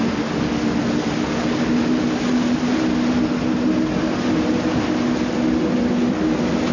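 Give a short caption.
Powerboat running at a steady speed on open water: an even engine drone under a constant rush of water and wind.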